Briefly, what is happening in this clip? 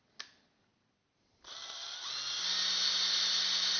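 Electric drill drilling holes in aluminium extrusion profiles, running in two pairs of bursts.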